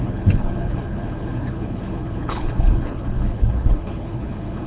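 Motorhome driving, heard from inside the cab: a steady low engine and road drone, with a sharp click about half a second in, another about two and a half seconds in, and a few low thumps just after.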